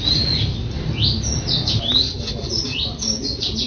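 Small birds chirping in a quick run of short, high chirps, several a second, over a steady low rumble.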